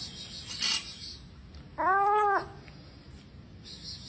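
A kitten trapped in a floor drain meowing once, about two seconds in: a single call of about half a second whose pitch rises and falls.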